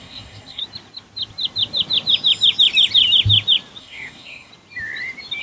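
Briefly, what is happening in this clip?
A small songbird singing.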